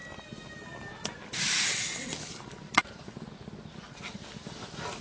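A short hissing rush as sugar is tipped into the wok of simmering coconut milk, fading over about a second, then a single sharp clack of a metal spatula against the iron wok. Small scrapes and clicks of the utensils sound around them.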